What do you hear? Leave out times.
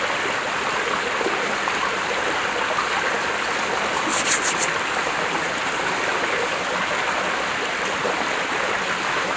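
Mountain stream running over rocks.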